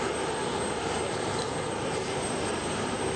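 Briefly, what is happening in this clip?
Steady outdoor noise of a busy public square: an even, continuous rush with no distinct events standing out.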